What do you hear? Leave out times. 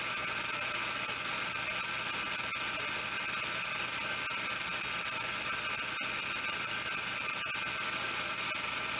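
A steady whirring hiss with a high hum over it, even and unchanging.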